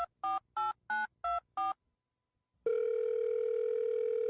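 Touch-tone telephone keypad dialling: a quick run of about six two-tone beeps, roughly three a second. After a pause of under a second comes one steady ringback tone of about two seconds, the call ringing through at the other end.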